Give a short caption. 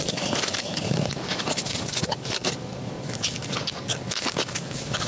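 Scattered small clicks, taps and crinkling from items being handled at a camp table.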